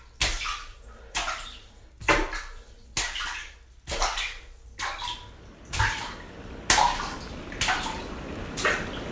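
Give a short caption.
A bare foot splashing and stirring shallow river water over pebbles.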